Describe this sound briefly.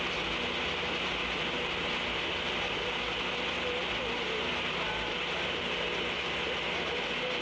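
Lucas Mill swing-blade sawmill running steadily, its engine and circular saw blade cutting along a log as the carriage is pushed down the rails.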